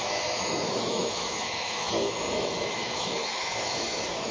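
Cordless drill spinning a wire cup brush against galvanized sheet-metal pipe flashing, scuffing the shiny surface off so the primer will bond. A steady grinding hiss with a steady high whine over it.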